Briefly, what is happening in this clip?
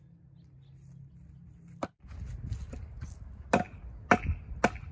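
Hatchet chopping into a cedar slab, knocking out the blocks left between chainsaw kerfs.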